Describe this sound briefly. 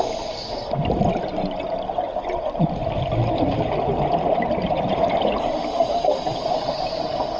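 Scuba diver breathing through a regulator underwater.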